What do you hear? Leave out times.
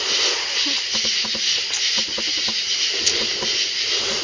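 A steady high hiss.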